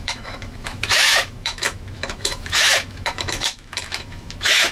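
Cordless drill with a hole saw fitted, run in three short bursts of about half a second each, with light clicks of handling between them.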